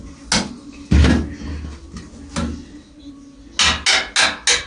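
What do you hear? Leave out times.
Thin sheet-metal body of an electric heater knocking and clattering on a workbench as it is handled and tipped up on edge. There are two sharp knocks.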